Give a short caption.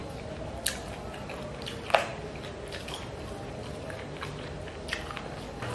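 Close-up chewing and biting on chicken feet in red chili sauce, with many scattered sharp clicks and a few louder snaps as the feet are bitten and picked apart.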